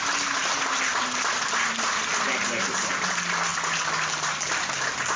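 An audience applauding: steady, dense clapping from a seated crowd.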